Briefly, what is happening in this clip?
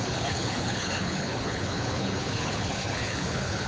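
Freight train of autorack cars rolling past: a steady rumble and rattle of wheels on the rails, with a high wheel squeal now and then.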